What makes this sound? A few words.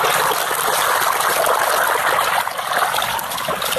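flowing water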